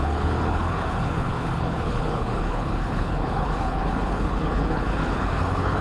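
Motorcycle being ridden on the road: the engine runs under heavy wind rush on the microphone, its note climbing gently in the second half.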